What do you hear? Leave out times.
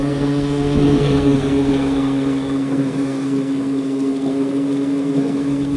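A small motor's steady pitched hum, shifting slightly in pitch a couple of times.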